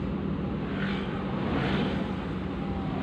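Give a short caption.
Engine drone and road noise heard inside the cabin of a moving vehicle, a steady low hum.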